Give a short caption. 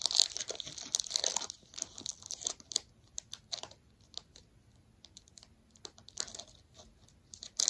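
A foil Pokémon card booster pack wrapper being torn open and crinkled.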